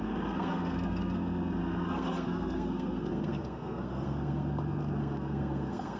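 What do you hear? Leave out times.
Car driving along a town street, heard from inside the cabin: steady engine and road noise, with a low hum that swells and fades a few times.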